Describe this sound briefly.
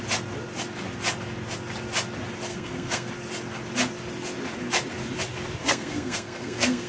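Sneakers landing on a foam exercise mat during continuous jumping jacks.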